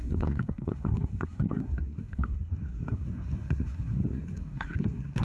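Water heard through a submerged camera while snorkelling: a muffled low rumble of moving water with many short knocks and bubble pops. A sharp crack just before the end, as voices come back, fits the camera breaking the surface.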